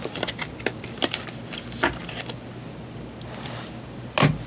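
Trading cards and a foil card-pack wrapper being handled: faint rustling and small clicks, a sharper click about two seconds in, and one loud sharp click near the end.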